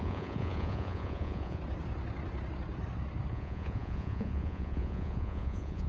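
Steady low rumble of a heavy vehicle's engine running, with a broad noisy hiss over it, growing a little louder about halfway through.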